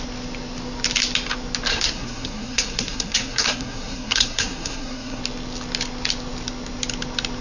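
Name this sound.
tape peeling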